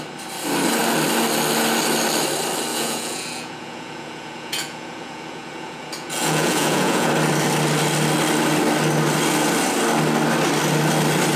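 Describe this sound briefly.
Electric wood lathe running while a hand-held turning chisel cuts into a spinning wooden spindle, a rasping, scraping sound over the steady hum of the lathe motor.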